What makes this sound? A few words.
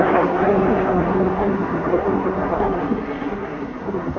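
thunder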